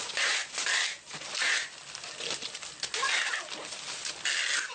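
Plastic wrapping rustling and crinkling in irregular bursts as a plastic-wrapped telescopic hot stick is handled.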